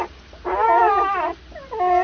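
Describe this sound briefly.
Newborn Doberman puppies crying.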